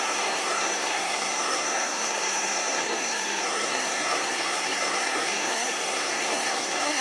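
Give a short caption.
Built-in electric air pump of an EZ Bed self-inflating air bed running steadily as it inflates the mattress.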